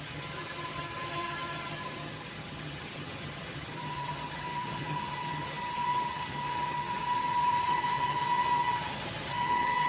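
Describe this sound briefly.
Indian Railways express with ICF coaches approaching and passing at speed.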